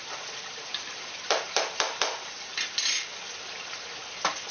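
Clinks and a scrape from a small hand tool and a ceramic bonsai pot being handled: four quick clinks about one and a half seconds in, a short scrape around three seconds, and one knock near the end, over a steady hiss.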